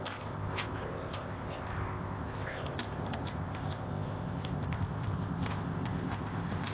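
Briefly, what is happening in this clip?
Steady rush of distant freeway traffic, with scattered clicks and crackles of footsteps and brush as hikers walk over rock.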